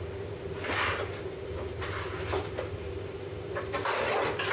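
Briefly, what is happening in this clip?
Kitchen clatter of dishes and utensils knocking: a couple of brief bouts.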